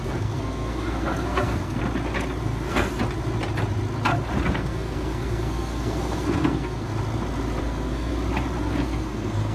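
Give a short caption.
Liebherr 902 Litronic wheeled excavator's diesel engine running steadily, with scattered sharp clanks and knocks as its steel bucket strikes and scrapes broken concrete and brick rubble.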